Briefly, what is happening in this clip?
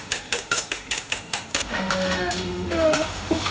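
A fork beating an egg in a bowl.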